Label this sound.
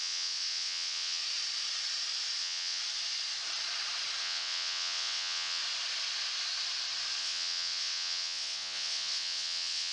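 steam locomotive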